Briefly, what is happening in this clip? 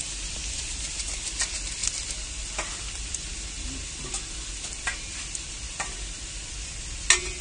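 Chicken feet sizzling in a metal wok over a wood fire, a steady frying hiss.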